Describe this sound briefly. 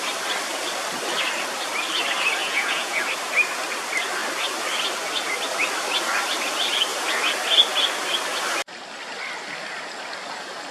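Many short, high bird chirps over a steady rushing background.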